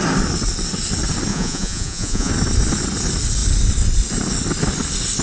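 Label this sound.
gas stove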